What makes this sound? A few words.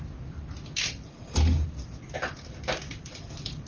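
handling noise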